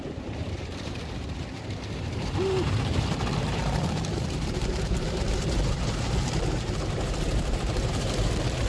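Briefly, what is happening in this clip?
Automatic soft-cloth car wash heard from inside the car: spinning cloth brushes and water working over the body, with a steady machinery hum.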